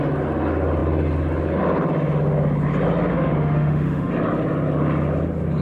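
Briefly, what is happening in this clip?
Twin Pratt & Whitney R-1830 radial engines and propellers of a Consolidated PBY-5A Catalina amphibian flying past low.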